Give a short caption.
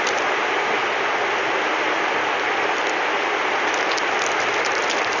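A river flowing.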